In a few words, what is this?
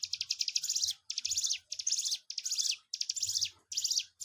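songbird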